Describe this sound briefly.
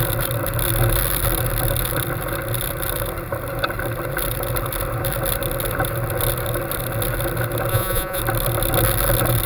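Engine and road-and-wind noise of an open-cockpit Westfield sports car on the move, heard from the driver's seat.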